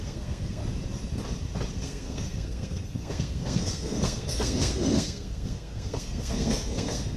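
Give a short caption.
Express passenger train running on the rails, heard from aboard a coach.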